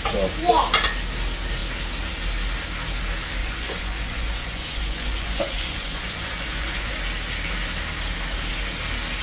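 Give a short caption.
Chicken pieces frying in a hot pan on a gas stove, a steady sizzle as they brown for brown stew chicken, with a few light clicks as they are turned.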